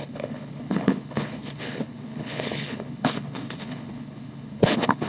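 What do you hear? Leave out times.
Close handling noise: soft rustles and scattered clicks.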